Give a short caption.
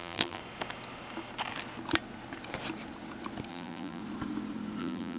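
A mouse scrabbling inside a clear plastic container, its claws making sparse light clicks and scratches on the plastic.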